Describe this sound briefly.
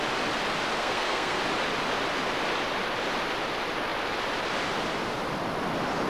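River rapids: whitewater rushing over rocks in a steady, unbroken noise.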